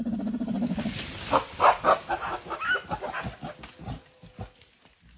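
Mountain gorillas grunting: a low, drawn-out grunt, then a rapid run of short, harsh grunts and cries that tails off.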